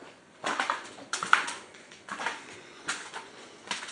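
Footsteps crunching over debris on a floor: four uneven steps, each a short gritty crunch, under a second apart.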